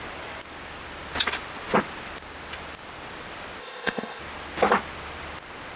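Diagonal wire cutters snipping wire at a claw machine's solenoid coil: two sharp snaps about three seconds apart, each with a few lighter clicks just before.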